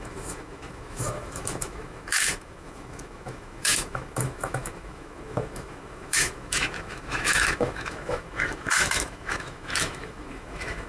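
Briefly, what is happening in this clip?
Handling noises of a laptop LCD panel being set back into a Lenovo IdeaPad 300's plastic display lid.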